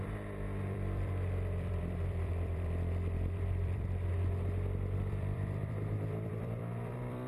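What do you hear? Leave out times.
KTM RC8's V-twin engine at speed on track, with wind rushing past the onboard microphone.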